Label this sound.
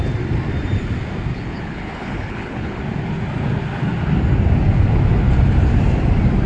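traffic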